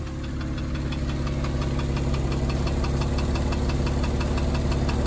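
Porsche 996's M96 flat-six engine idling roughly while misfiring, with a fast, regular metallic knocking from the bottom of the engine.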